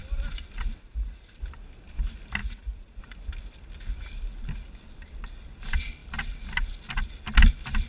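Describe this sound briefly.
Footsteps through dry grass and brush.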